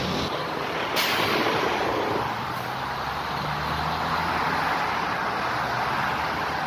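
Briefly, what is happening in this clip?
Road traffic passing on the street alongside, cars and heavy trucks, with wind rushing over the microphone as the unicycle moves.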